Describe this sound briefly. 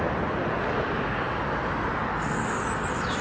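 Steady outdoor noise: a low rumble and hiss with no single source standing out.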